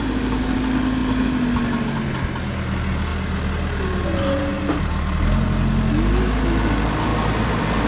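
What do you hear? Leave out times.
Caterpillar 416B backhoe loader's diesel engine running under load, its revs rising and falling again and again as it drives and digs the front loader bucket into a dirt pile.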